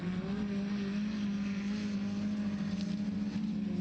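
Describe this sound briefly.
Engines of several small hatchback autocross cars running hard at high revs as they race on a dirt track, a loud continuous engine note that holds its pitch with small wobbles.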